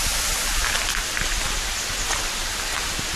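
Steady rush of a mountain stream far below, with a few light footsteps on the path.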